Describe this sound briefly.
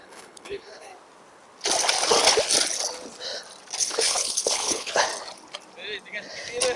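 A hooked giant snakehead (toman) thrashing and splashing in shallow water at the stony river edge. The splashing comes in bursts.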